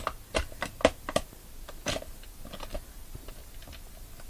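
Hard plastic parts of a Power Rangers Megazord action-figure toy clicking and clacking as it is handled and repositioned: an irregular run of quick clicks with a few louder knocks, the loudest about a second in and about two seconds in.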